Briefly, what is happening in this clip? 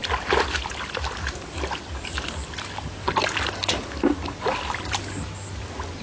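Hands and legs squelching and sloshing in shallow mud and muddy water while groping along the bottom for fish: a run of irregular small splashes.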